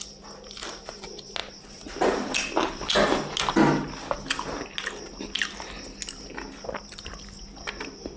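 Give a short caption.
Close-up eating sounds of a person eating rice and fried food by hand.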